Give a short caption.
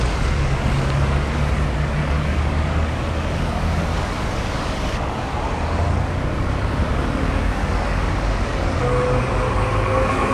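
Road traffic noise with a steady low hum of heavy diesel engines running, its pitch shifting a few times.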